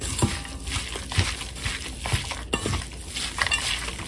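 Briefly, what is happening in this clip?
Gloved hands kneading minced beef with seasonings in a stainless steel bowl for a tteokgalbi patty mix.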